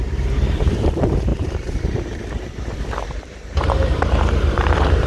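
Blizzard wind buffeting the microphone with a gusty low rumble. About two-thirds of the way in it cuts abruptly to a louder, steady low rumble with scattered clicks and knocks.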